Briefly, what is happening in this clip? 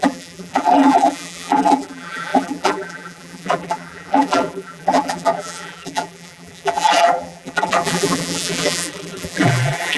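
A wooden paint stick scraping and smearing thick seam sealer into the seams and a small hole of a car's steel trunk floor, in short, irregular strokes.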